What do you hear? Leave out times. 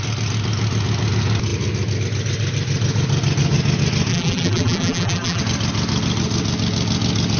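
A car engine running steadily with the air conditioning blowing, heard inside the cabin.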